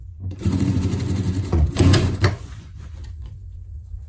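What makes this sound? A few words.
sewing machine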